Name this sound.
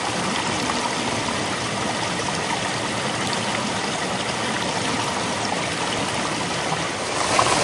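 stream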